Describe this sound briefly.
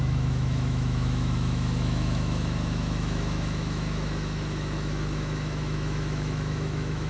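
Small gasoline engine running steadily at an even speed.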